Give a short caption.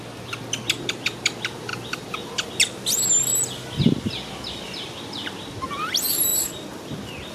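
Birds chirping: rapid short high chirps throughout.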